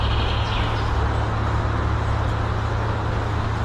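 Steady low rumble of wind and handling noise on a body-worn action camera's microphone, over a faint even hiss. A thin high tone sounds briefly and cuts off under a second in.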